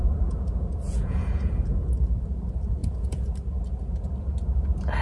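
Room tone: a low steady hum with a few faint clicks, a soft breath out about a second in, and a breath in near the end.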